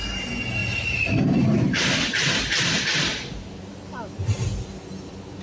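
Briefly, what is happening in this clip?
Steady hum of a stator varnish-dipping line's machinery.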